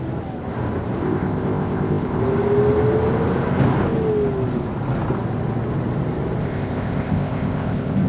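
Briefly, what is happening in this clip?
Nissan Diesel P-U33L city bus's diesel engine pulling away and accelerating through the gears, with the rattling note typical of this model.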